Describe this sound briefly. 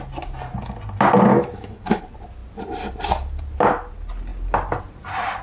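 A small black cardboard product box being opened by hand: a knife cutting it open and the lid scraping and sliding off. Irregular scrapes, taps and rustles.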